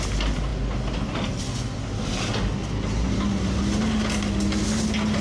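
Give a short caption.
Doosan DX140W wheeled excavator's diesel engine running steadily while its hydraulic crusher jaws squeeze concrete off scrap rebar.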